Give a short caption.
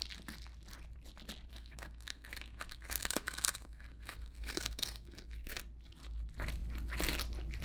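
A Norwegian Forest cat crunching and chewing a crisp dried smelt: irregular bursts of crackling bites with short pauses between them.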